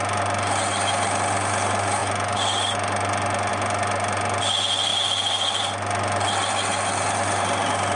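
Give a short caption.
Metal lathe running steadily with a constant low motor hum while the cutter turns a ball on a radius-turning attachment. A high squeal from the cutting comes and goes in short stretches, several times.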